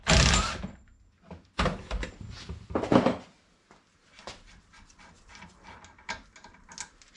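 Ratchet wrench worked in quick strokes, undoing the fastenings on a Mini's front swivel hub so the preload shims can be changed. It goes in two runs, the second about one and a half seconds in, and is followed by faint light clicks of small metal parts being handled.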